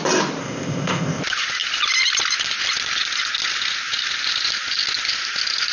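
A plastic bottle being cut through by hand, crinkling and crackling with many sharp clicks and snaps.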